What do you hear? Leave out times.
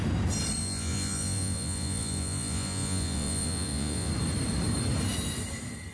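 Double-stack intermodal container train rolling past, its well cars' wheels giving a steady low rumble on the rails.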